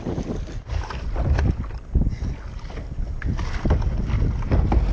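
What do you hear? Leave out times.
Wind buffeting the microphone and water splashing around a sit-on-top kayak as it is paddled.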